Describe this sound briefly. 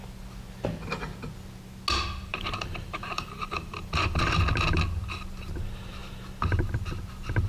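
Steel nuts being threaded by hand onto the steel studs that clamp a UHMW plastic blank to a rotary table.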